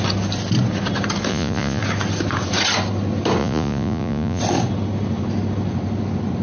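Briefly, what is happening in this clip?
Handling noise of an unboxing: clicks, knocks and rustles of paint tubes and cardboard packaging being picked up and turned over.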